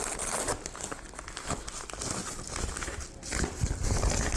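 Hands crinkling and unwrapping crumpled white paper packaging, an irregular run of crackles, with a few dull knocks near the end.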